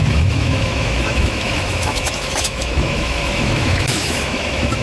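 Steady low workshop rumble with scattered light metallic clicks and clinks as the stainless steel tube frame and tools are handled on the bench.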